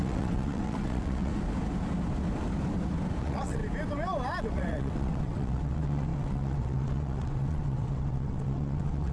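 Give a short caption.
In-cabin sound of a Mitsubishi Lancer Evolution's turbocharged four-cylinder at speed on a drag run: a steady engine note with road and wind noise.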